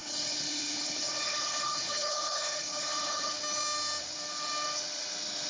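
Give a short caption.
CNC router spindle running at high speed with its carving bit cutting a relief pattern into a wooden panel: a steady high whine and hiss.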